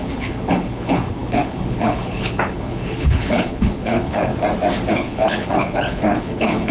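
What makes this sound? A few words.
animal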